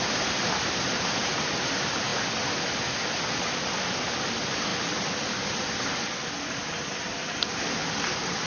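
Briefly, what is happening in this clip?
Steady, even outdoor rush by the river.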